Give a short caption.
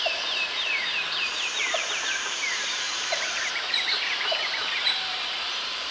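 Portable metal-cutting bandsaw cutting through steel angle.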